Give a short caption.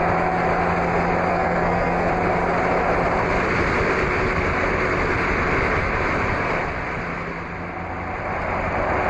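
Vehicles at highway speed.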